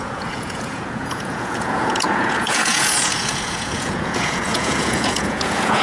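A fishing rod and reel being handled in a kayak: a few light clicks and knocks, and one loud whoosh about two and a half seconds in that sweeps from high to low as the rod is swung.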